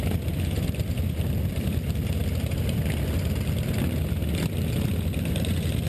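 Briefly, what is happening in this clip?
Cruiser motorcycle engine running steadily at cruising speed, a continuous deep low rumble, with other motorcycles riding close by in a group.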